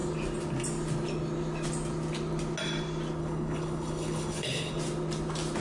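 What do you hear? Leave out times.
Metal forks clinking and scraping against dinner plates during a meal, over a steady low hum.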